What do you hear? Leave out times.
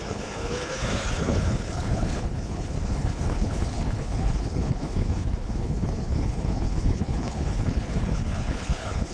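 Go-kart running at speed on a track, heard from a camera mounted on the kart, with a heavy rumble and wind buffeting on the microphone; the motor's pitch rises and falls repeatedly through the lap.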